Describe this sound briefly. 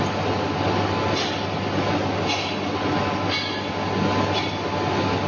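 Steady loud din of an induction-furnace melt shop: a constant low hum under dense rushing noise.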